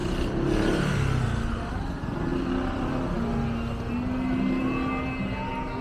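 A motor vehicle passes close by about a second in, its engine pitch falling as it goes by, followed by the steady hum of engines in street traffic.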